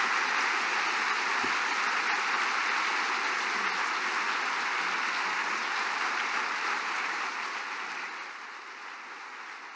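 Audience applauding, a steady mass of clapping that fades over the last few seconds and then cuts off abruptly near the end.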